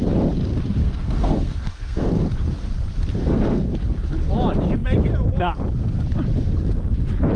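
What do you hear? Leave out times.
Loud, low wind and movement noise on a body-worn action camera as the wearer moves across the field.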